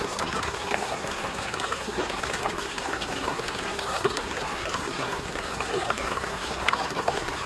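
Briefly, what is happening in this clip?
Steady sound of running water, like a flowing stream, used as a continuous background bed.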